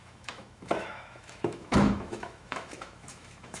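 An interior door being handled: a string of clicks and knocks, with one heavy thump about two seconds in.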